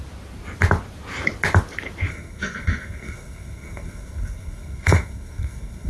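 Scattered sharp clicks from a computer's pointing device: one at the start, another about a second in, a quick pair just after, and the loudest about five seconds in.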